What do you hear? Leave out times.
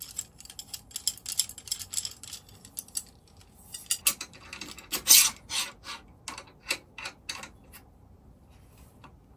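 A tent zipper and fabric being worked by hand while a zip-on clear urethane window panel is fitted.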